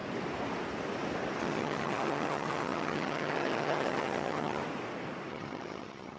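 Sea surf breaking on a sandy beach: a steady wash that swells into a bigger crashing wave around the middle, then fades out near the end.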